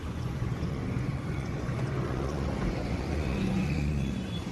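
Steady noise of passing road traffic, with motorcycle and car engines running close by.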